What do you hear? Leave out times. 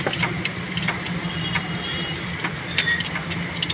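Irregular metallic clicks and taps of a hand tool working on a fastener at a Suzuki Cultus's starter motor, over a steady low hum.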